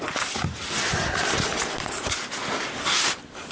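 Camera handling noise: rubbing and several sharp clicks as the camera is set down and moved, with a louder rustle about two and a half seconds in.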